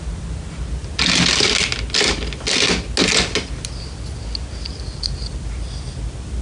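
Chocolate packaging being torn open by hand in four short rips, starting about a second in, followed by a few faint ticks.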